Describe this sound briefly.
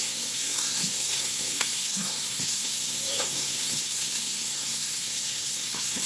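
Sausage links sizzling in a skillet: a steady frying hiss with a few small pops.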